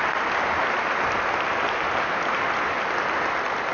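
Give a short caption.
Audience applauding steadily.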